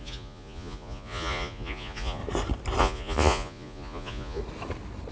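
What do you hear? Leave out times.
Several people chewing and crunching a meal of rice, pollack stew and spring greens close to the microphone, with irregular sharp clicks throughout.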